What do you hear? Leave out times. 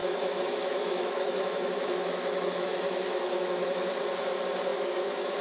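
Open-wheel race cars' engines idling on the starting grid, a loud, steady drone that holds one pitch without revving.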